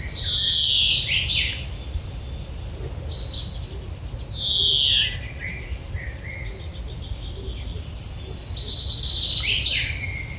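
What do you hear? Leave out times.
Songbirds singing.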